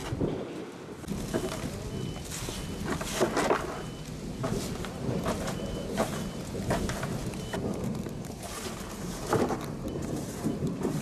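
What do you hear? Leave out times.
A stiff-bristled broom sweeping dry leaves and grit across concrete into a dustpan, in repeated irregular scraping strokes.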